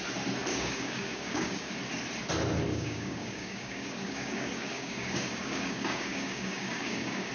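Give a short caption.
Water running steadily in a small tiled room, with a steady low hum underneath.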